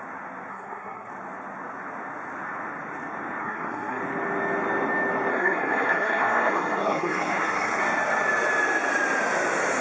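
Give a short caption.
Airbus A340 four-engine jet airliner at takeoff power, lifting off and climbing directly overhead.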